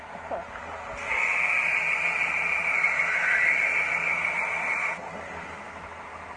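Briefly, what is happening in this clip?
Grinder grinding a small steel part.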